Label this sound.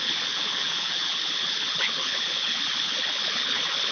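hiss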